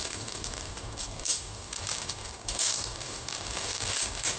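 Dry dead twigs being snapped off a tree by hand: about four sharp cracks, the last two close together near the end, with branches rustling in between.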